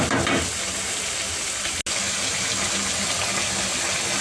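Chicken pieces cooking in sauce in a stone-coated wok: a few quick spatula strokes against the pan in the first half-second, then a steady sizzling hiss as the sauce simmers.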